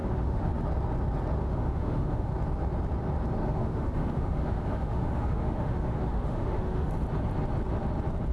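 Steady low rumble of a car driving along a road, heard from inside the cabin: engine and tyre noise holding an even level.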